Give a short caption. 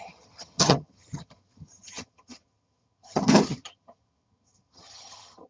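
A taped cardboard shipping case being cut open and unpacked: irregular scraping, rustling and knocking of cardboard.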